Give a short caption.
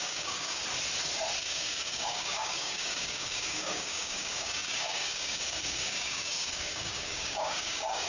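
Tomatoes sizzling in a frying pan.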